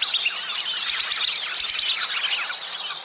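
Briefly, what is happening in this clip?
A flock of whistling ducks calling: dense, high twittering whistles that continue throughout.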